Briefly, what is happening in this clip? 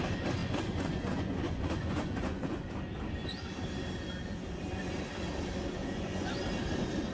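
Union Pacific empty coal train rolling past: the cars rumble over the rail with clicking wheels at the rail joints and short, faint wheel squeals.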